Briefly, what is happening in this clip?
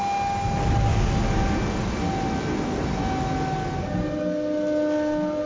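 CNC milling machine cutting metal: a steady high whine from the spinning cutter.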